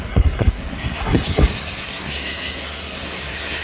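Steady low drone of approaching diesel locomotives (EMD SD60E units), with several low thumps from the camera being handled in the first second and a half.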